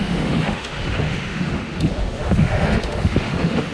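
Wind buffeting the microphone of a camera carried by a moving skier, a loud uneven rush that swells and dips, over the hiss of skis sliding through fresh powder.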